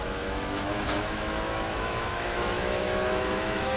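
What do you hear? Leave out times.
BMW E46 M3 race car's S54 3.2-litre straight-six pulling hard under full throttle, its pitch climbing steadily in third gear.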